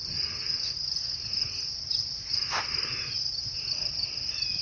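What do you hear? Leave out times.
Insects chirring steadily in the surrounding grass, a faint high pulsing drone, with scattered soft knocks beneath it.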